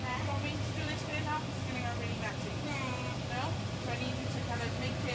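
Kitchen extractor fan running with a steady low hum, with indistinct voices over it.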